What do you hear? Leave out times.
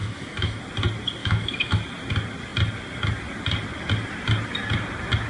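Two basketballs dribbled on a wooden gym floor.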